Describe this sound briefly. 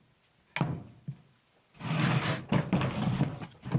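A few sharp knocks.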